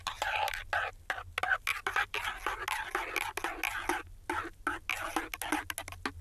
stirred mocha
Instant mocha (double choc mocha, to be precise) being stirred using a stainless steel teaspoon in a ceramic mug.
Recorded using a neumann TLM102 through a Focusrite Scarlett 8i6.
Some noise reduction applied in Adobe Audition.
coffee, cup, hot-chocolate, mocha, spoon, spoon-in-cup, spoon-in-mug-stirring, spoon-stirring, stir, stirring, stirring-hot-drink